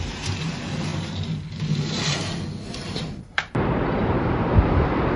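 A fabric curtain rustling and sliding as it is pulled open, with a sharp click near the middle. About three and a half seconds in, it cuts abruptly to a steady rushing noise.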